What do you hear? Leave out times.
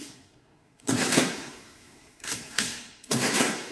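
Friden S10 electromechanical calculator clacking as its control keys are worked: a series of separate sharp mechanical clacks at irregular spacing, with a few short bursts of the mechanism cycling.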